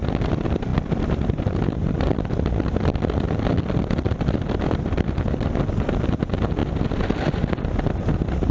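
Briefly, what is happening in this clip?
Onboard sound of a KTM motorcycle at road speed: steady wind rush over the microphone with the engine running underneath.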